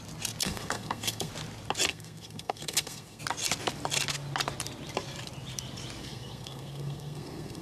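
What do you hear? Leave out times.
Knife whittling a point on a freshly cut holly stake.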